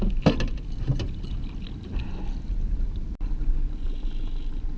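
Steady low rumble of a small fishing boat trolling on a lake, with a few sharp knocks and rattles in the first second and a half.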